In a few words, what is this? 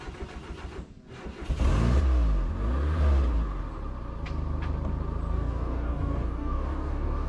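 vehicle engine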